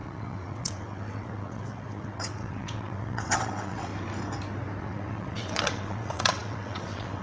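Hard plastic toy parts clicking and knocking as an action figure and a toy vehicle are handled and set down on a table: a handful of separate sharp clicks, the loudest two close together near the end, over a steady low hum.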